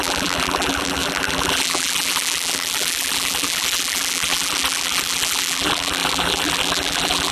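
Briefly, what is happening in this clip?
A steady rush of running water, like a stream.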